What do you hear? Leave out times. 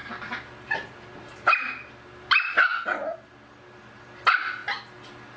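Pomeranian puppy barking: about seven short, high-pitched barks in irregular clusters.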